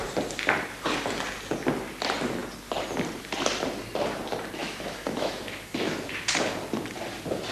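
Footsteps of several people walking on hard ground, an irregular run of short steps, a few a second.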